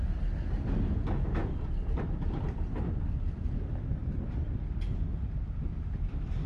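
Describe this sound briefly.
Heavy diesel trucks rumbling as they drive off a ferry across a steel ramp, with repeated clanks and a few short hisses as they pass close by.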